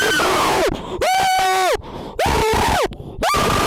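A high-pitched voice screaming 'AAAA' in four loud, distorted bursts, each held on a note and then dropping sharply in pitch.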